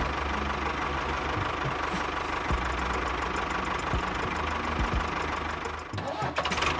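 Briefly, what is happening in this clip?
A tractor engine running steadily.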